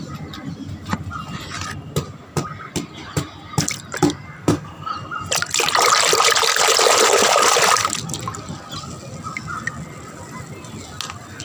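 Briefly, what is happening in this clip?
Hard plastic toy animals knocking and clattering against concrete and a plastic bucket, with two sharp loud knocks and many light taps.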